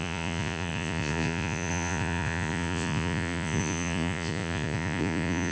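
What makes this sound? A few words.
ambience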